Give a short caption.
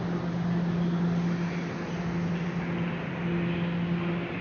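Toronto Rocket subway train pulling into an underground station: a steady low hum over the rumble of the train's wheels on the rails, growing a little louder as it comes alongside.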